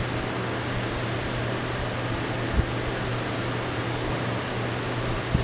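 Steady hiss with a low hum underneath, and a soft thump about halfway through and a few more near the end.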